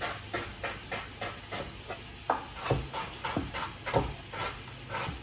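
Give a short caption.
Chef's knife chopping carrots on a cutting board: one chop.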